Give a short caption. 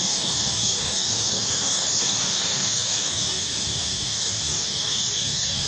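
Steady outdoor background noise.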